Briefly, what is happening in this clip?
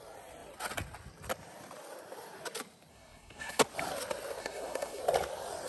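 Skateboard urethane wheels rolling and grinding over a concrete bowl, with repeated sharp clacks and knocks from the board, trucks and tail hitting the concrete and coping.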